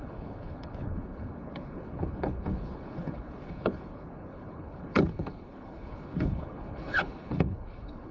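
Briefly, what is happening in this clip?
Kayak on open water.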